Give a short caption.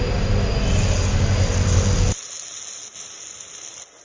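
Besan-battered potato-and-bread balls frying in hot oil in a steel kadhai.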